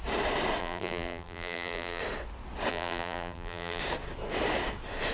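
A person breathing close to the microphone: a run of breaths, about one a second, over a low rumble.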